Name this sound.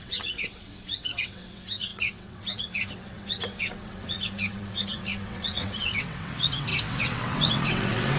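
bulbul chick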